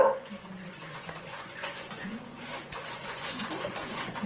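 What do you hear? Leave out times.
Puppy barking at a walking robot dinosaur toy.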